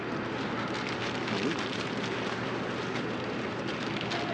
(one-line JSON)
{"title": "Rue Saint-Paul O suite, Montréal, QC, Canada - Le Petit Dep on Saint-Paul", "date": "2021-01-02 17:03:00", "description": "Recording of a popular Montreal Old Port Street, Saint-Paul, pedestrians are walking through the snowy sidewalks and passing vehicles.", "latitude": "45.50", "longitude": "-73.56", "altitude": "22", "timezone": "America/Toronto"}